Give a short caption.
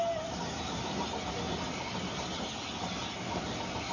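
Steam locomotives hissing steadily as a train of coaches runs past on the next track.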